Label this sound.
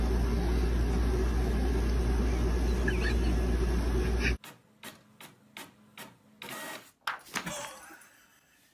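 noise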